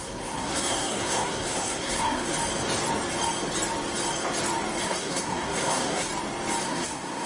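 Poultry processing line machinery running: an overhead shackle conveyor and processing machines give a steady metallic din with a hum and sharp clicks repeating several times a second.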